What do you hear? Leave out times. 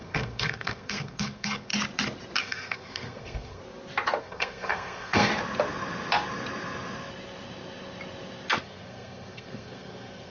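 Chopsticks beating an egg mixture with vegetables in a ceramic bowl.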